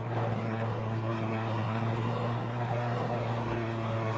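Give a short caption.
Lawn mower engine running steadily.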